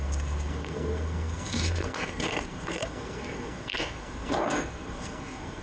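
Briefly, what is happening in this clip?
Handling sounds from a small bottle of almond extract and a plastic measuring spoon.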